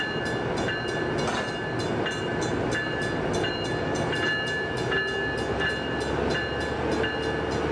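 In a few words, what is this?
train horn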